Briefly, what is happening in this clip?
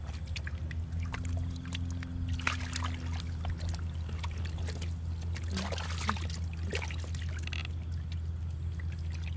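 Hands digging and scooping in wet mud and shallow muddy water: irregular sloshes, trickles and wet slaps.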